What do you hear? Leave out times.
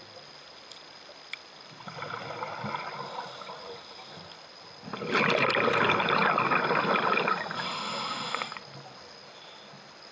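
Scuba diver breathing through a regulator, heard from the mask: a shorter hiss of air drawn through the regulator alternates with longer rough bursts of exhaled bubbles, about five breaths in a slow, even rhythm.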